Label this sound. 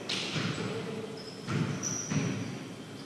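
basketball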